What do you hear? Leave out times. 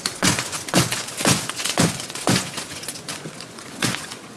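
Fixed-blade bushcraft knife chopping into the trunk of a thin standing sapling to cut a notch.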